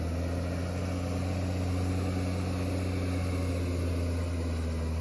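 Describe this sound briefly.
New Holland T6090 tractor's six-cylinder diesel engine working as it pushes chopped maize silage across the clamp with a front blade, its engine note rising and falling with the load.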